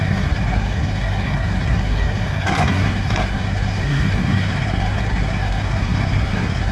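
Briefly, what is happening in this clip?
Diesel engine of a Komatsu 2.8-ton mini excavator running as its boom and arm are worked, the engine note swelling and easing with the hydraulic load. Occasional sharp metal clanks sound over it.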